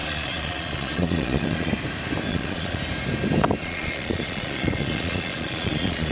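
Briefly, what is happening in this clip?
BNSF double-stack container train's well cars rolling past.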